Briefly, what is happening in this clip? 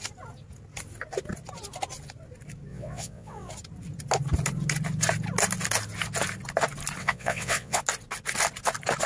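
Metal spoon stirring pieces of catfish through a wet spice paste in a plastic basin.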